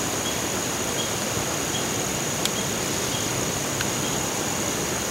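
Insects such as crickets droning steadily in one high pitch, with fainter short chirps repeating roughly every three-quarters of a second. Two tiny clicks near the middle.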